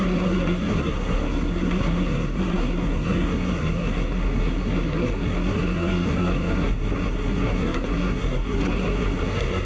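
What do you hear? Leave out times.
Briggs & Stratton LO206 single-cylinder four-stroke kart engine heard onboard at racing speed, running hard at high revs.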